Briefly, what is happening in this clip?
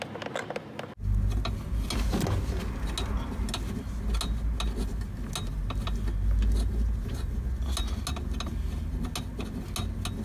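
Irregular sharp clicks and taps of hand tools and screws as the truck's evaporator housing is screwed back in place.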